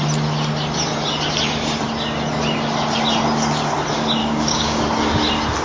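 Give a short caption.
Small birds chirping over quiet outdoor background noise.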